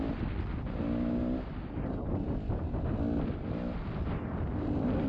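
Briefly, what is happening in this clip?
Dirt bike engine running along a trail, its pitch rising and falling in short bursts as the throttle opens and closes.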